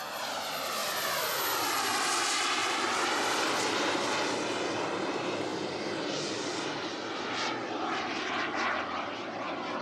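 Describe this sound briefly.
Turbine engine of a large-scale radio-controlled Hawker Hunter model jet flying past: a high whistling whine over a rushing jet noise.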